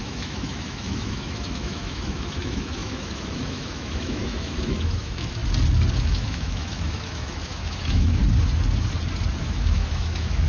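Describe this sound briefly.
Heavy rain falling steadily.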